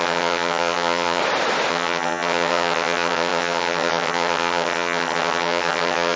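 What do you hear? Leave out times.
Shallow river water running steadily over rocks, an even rushing noise.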